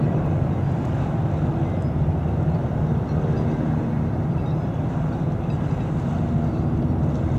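Steady outdoor rumble: a low, even mechanical hum under a wind-like rush, with no distinct events.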